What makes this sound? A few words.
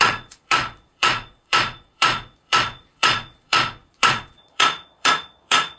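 hammer on anvil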